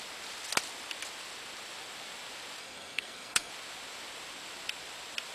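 Steady hiss with several short, sharp clicks or snaps scattered through it, the two loudest about half a second in and just past the middle.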